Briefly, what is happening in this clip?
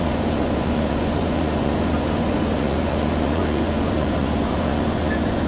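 Luscombe light airplane's engine and propeller droning steadily in flight, heard from inside the cabin. The sound is loud and even, with no change in engine note.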